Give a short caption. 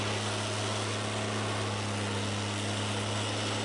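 Heavy diesel engine running steadily at low revs, a deep even hum that holds without change.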